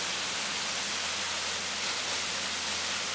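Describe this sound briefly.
Waterfall: water falling steadily over rock into a pool, a constant, even rush.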